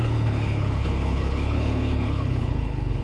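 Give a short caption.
Suzuki GSX-R125's single-cylinder four-stroke engine at a steady low rhythm.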